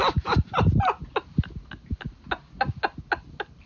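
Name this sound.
laughter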